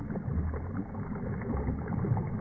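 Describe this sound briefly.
Small waves lapping and washing over a sandy shoreline in shallow water, with irregular low thumps of water close to the microphone.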